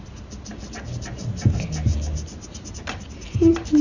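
Marker tips scratching in quick, repeated strokes as they colour a small plastic toy figure. Near the end comes a short steady hum, louder than the scratching.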